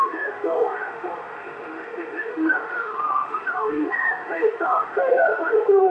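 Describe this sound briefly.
CB radio receiver on 27.625 MHz giving out steady static hiss.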